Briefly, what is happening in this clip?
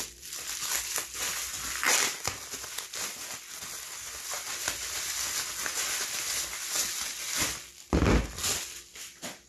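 Bubble wrap crinkling and rustling as hands pull it off a stack of trading cards.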